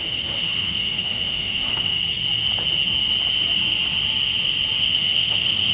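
Insects, likely crickets, trilling in a steady, unbroken high-pitched chorus, with fainter chirps coming and going above it and a few faint ticks.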